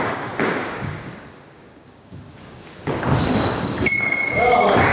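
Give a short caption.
Table tennis ball being played: sharp pinging clicks of the celluloid ball off bats, the table and the wooden floor of a sports hall. The clicks come in clusters.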